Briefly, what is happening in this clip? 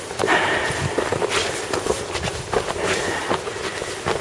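Footsteps on a loose, stony gravel trail, uneven steps of someone climbing a steep path.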